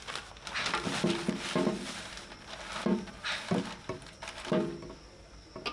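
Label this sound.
newspaper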